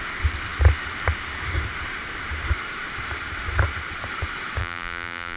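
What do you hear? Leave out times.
Whitewater rushing and churning steadily around a kayak held in a hole below a drop.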